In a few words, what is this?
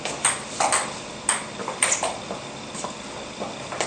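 table tennis ball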